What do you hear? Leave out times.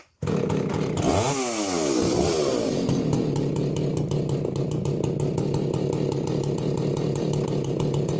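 A few faint clicks and knocks.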